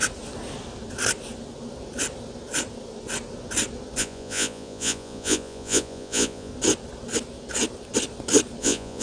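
Marker tip scratching on drawing-pad paper in short, quick strokes, about two a second, as twig lines are drawn.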